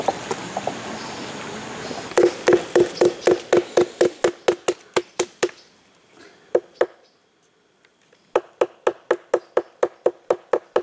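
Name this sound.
stick pounding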